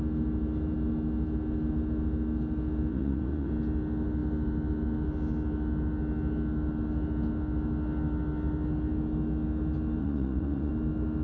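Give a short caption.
Cabin noise of an Airbus A320-211 in flight, heard from a window seat beside its CFM56-5A1 turbofan: a steady engine drone with a low rumble and a constant hum.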